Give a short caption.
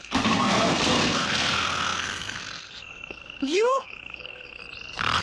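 Jungle ambience of croaking frogs and chirping insects with a steady high trill.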